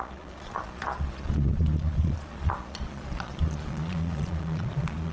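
Sliced pork heart being stirred in its wet marinade in a ceramic bowl with chopsticks: moist squishing with scattered light clicks of the chopsticks on the bowl, and a low rumble about one and a half seconds in.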